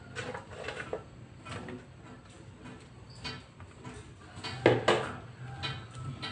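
Light clinks and knocks of kitchen utensils against a pan, with one louder knock about four and a half seconds in.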